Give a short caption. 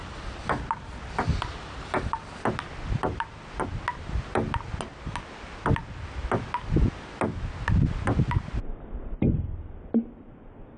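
Table tennis rally.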